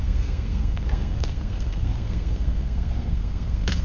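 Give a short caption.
A few light clicks from fishing line, a hook and scissors being handled.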